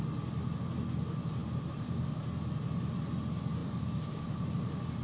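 Toyota Starlet Glanza (EP91) engine idling steadily, heard from inside its stripped cabin.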